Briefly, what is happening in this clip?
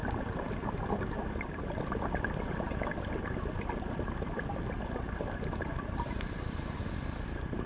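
Underwater ambience picked up by a camera in its housing: a steady hiss and low rumble with fine crackling throughout and a couple of faint steady tones.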